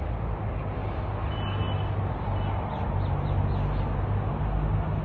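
Steady low rumble of a motor vehicle engine running, a continuous low hum over general street noise.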